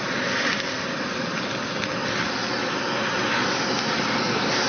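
Handheld kitchen blowtorch flame hissing steadily as it sears slices of chashu pork and onion on a bowl of ramen.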